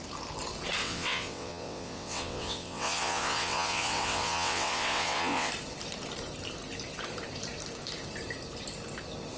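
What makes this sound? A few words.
water tap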